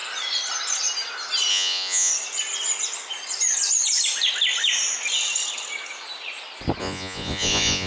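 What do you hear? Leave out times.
Wild birds chirping and calling on and off.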